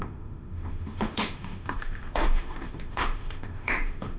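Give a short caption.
Cardboard hobby boxes of hockey cards handled and opened by hand: a run of sharp taps and clicks of cardboard and plastic. Several longer scraping stretches come through.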